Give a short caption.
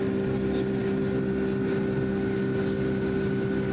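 Airliner jet engines and airflow heard from inside the cabin during the climb after take-off: a steady, loud drone with several held tones over an even rush.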